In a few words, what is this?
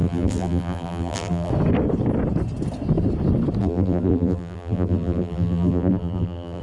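compressed air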